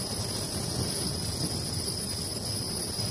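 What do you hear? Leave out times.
Ultrasonic non-woven sleeve-making machine running: a continuous mechanical clatter and hum with a steady high-pitched whine over it.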